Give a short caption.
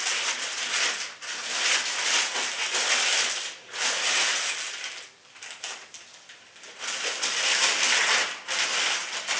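Plastic wrapping crinkling and rustling as it is handled and pulled off a rifle, in bursts with a few brief pauses.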